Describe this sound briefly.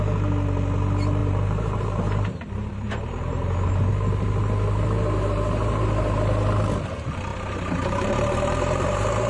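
JCB 3DX backhoe loader's diesel engine running under hydraulic load, revving up and dropping back again and again as the front loader bucket digs into a sand pile and lifts, with a few sharp knocks from the bucket and arms.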